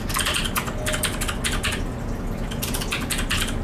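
Computer keyboard typing: two quick runs of keystrokes, the first at the start and the second about three seconds in, with a quieter stretch between.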